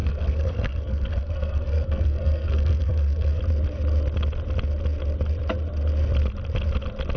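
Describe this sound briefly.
Steady wind rumble and jolting on a handlebar-mounted action camera as a mountain bike rides a dirt forest trail, with the small rattles and clicks of the bike over the ground.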